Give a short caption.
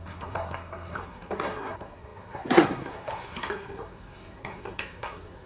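Plastic and metal parts of a toddler trike being handled and fitted together by hand: a string of clicks, knocks and rattles.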